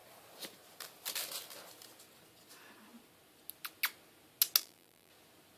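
A ferret moving in a clear plastic tub of dry rice: the rice grains rustle and shift, then a few sharp clicks come in the second half as her claws tap on the tub's plastic wall.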